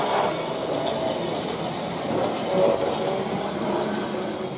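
Steady, busy hall ambience with an indistinct mixed background noise of a crowded room and no clear voice standing out.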